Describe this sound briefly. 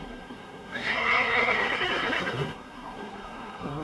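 A string of separate animal calls with pauses between them.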